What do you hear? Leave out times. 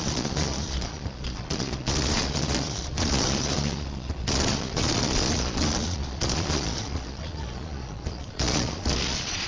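Aerial fireworks display: shells bursting overhead in rapid, overlapping succession, a dense, loud run of booms and bangs with no pause between them.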